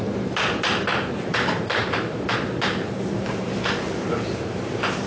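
Chalk clicking against a blackboard as numbers are written: about a dozen sharp, irregular taps starting about half a second in.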